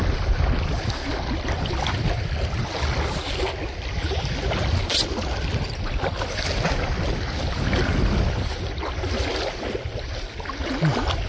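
Wind buffeting the microphone in a steady low rumble, with scattered light ticks and one sharp click about five seconds in.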